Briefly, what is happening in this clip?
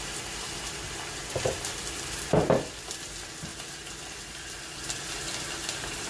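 Chicken breasts sizzling steadily as they fry in a hot pan.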